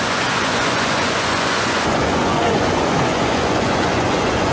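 Steady rush of a fast mountain creek tumbling over rocks.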